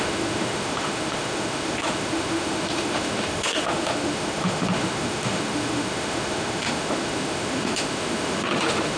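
Small sharp clicks and ticks of a screwdriver working the two screws out of the bottom of a laptop's screen bezel, with handling taps, about a dozen scattered at irregular intervals.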